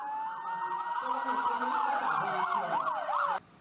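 Police car siren: a slow rising-and-falling wail, with a faster warbling yelp joining over it near the end. It cuts off abruptly about three and a half seconds in.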